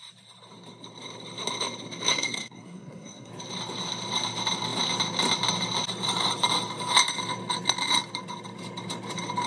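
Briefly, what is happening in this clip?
Coiled kiln heating-element wire scraping and clinking lightly against the firebrick as it is worked into the element grooves, in irregular small clicks and rasps.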